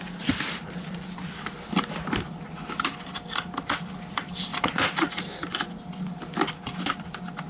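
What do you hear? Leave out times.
Plastic clips of an HP Omen laptop's bottom cover clicking loose as a plastic pry tool is worked around its edge: irregular light clicks and scrapes.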